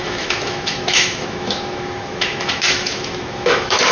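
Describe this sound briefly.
Scattered clicks, light knocks and short rustles of small parts and tools being picked up and set down, over a faint steady hum.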